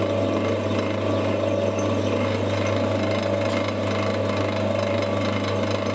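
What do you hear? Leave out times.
CNC lathe running steadily, its spindle turning a metal bar while the turning tool cuts into it.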